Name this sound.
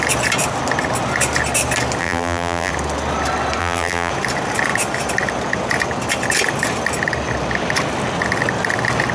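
jangling keys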